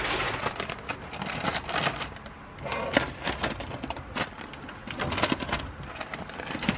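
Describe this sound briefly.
Plastic snack packets and chocolate-bar wrappers crinkling as they are handled and loaded into a vending machine's spiral coils.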